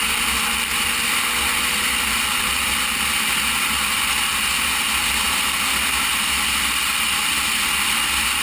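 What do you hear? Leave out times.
Wind rushing over the microphone with a Suzuki sport motorcycle's engine running at road speed.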